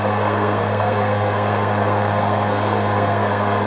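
Heat gun running steadily on its lowest setting: a constant low hum with a faint airy hiss.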